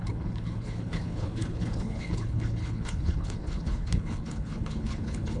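Spinning reel cranked fast on a retrieve, a fast, even ticking, starting with a sharp click as the bail snaps shut after the cast. Under it, a steady low hum from the boat's motor.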